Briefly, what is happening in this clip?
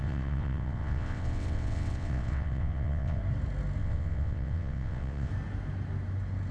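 Sengkang LRT train, a rubber-tyred automated people mover, running, heard from inside the car: a steady low rumble and hum.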